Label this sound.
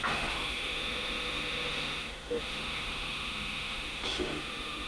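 electric motor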